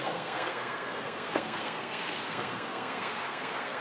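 Ice hockey play on a rink: skate blades scraping and cutting the ice in a steady wash of noise, with one sharp knock of stick, puck or boards about one and a half seconds in.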